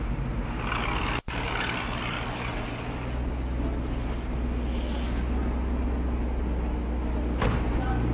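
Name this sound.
car engine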